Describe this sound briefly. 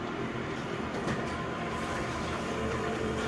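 Office colour photocopier making a one-page full-colour copy.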